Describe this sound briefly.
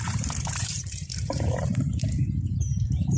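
Hand groping in wet mud and shallow muddy water.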